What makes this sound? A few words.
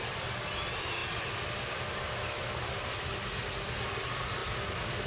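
birds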